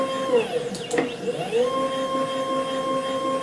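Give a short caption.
Stepper motors driving the leadscrews of a CNC-converted Proxxon KT150 cross table through repeated moves.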